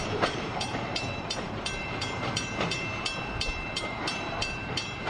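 Railroad grade-crossing bell ringing at about three strikes a second, each strike ringing on, over the rumble of a freight train rolling away past the crossing.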